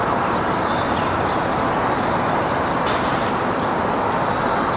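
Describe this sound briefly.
Outdoor ambience: a steady low rush with frequent faint, high-pitched chirps from small birds.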